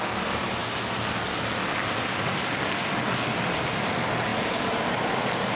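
Pack of thunder-class stock race cars running together around an oval track, many engines blending into one loud, steady noise.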